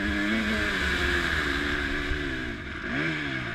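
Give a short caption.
KTM 350 SX-F single-cylinder four-stroke motocross engine revving up and dropping back again and again as the bike accelerates and shifts under racing load. A steady hiss runs underneath, with occasional sharp knocks.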